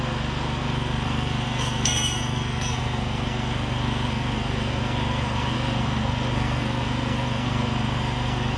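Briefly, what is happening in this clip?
Steady low drone of a running engine, holding an even pitch and level.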